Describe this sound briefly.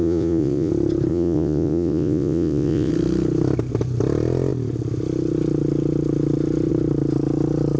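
Pit bike's small single-cylinder engine running close to the helmet camera, the note rising and falling a few times with the throttle over rough ground.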